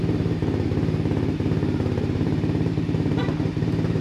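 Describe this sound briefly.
Engine of a yellow 400 sport quad (ATV) idling steadily.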